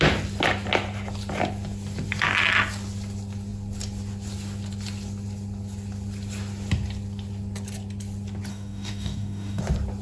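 A few sharp clicks and a short rustle of a cleaning cloth and product bottle being handled, then a steady low hum with faint rubbing of the cloth on the shoe's rubber sole near the end.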